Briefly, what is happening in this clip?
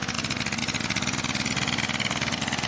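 Tractor's diesel engine running under load while powering a tractor-mounted single-rotor rotary slasher cutting grass and weeds.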